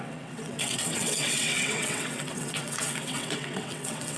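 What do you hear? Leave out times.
Eating by hand from a ceramic plate.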